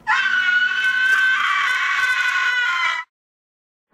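A long, high-pitched scream that starts about a quarter second in, holds steady for about three seconds and cuts off suddenly.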